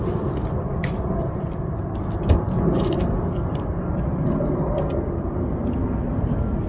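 Steady low vehicle rumble, with a single thump about two and a half seconds in.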